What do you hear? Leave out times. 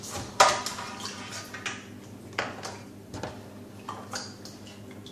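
Brush scrubbing inside the propeller chamber of a Deltec MCE300 skimmer pump over a stainless-steel sink: irregular scratching and small plastic clacks and knocks.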